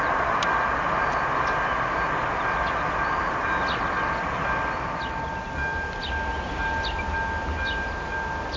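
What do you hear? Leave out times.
Class 749 'Bardotka' diesel locomotive hauling a passenger train, heard from a distance.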